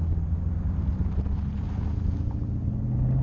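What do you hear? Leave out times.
Dodge Challenger Scat Pack's 6.4-litre HEMI V8 running straight through with its mufflers deleted, heard from inside the car as it is driven.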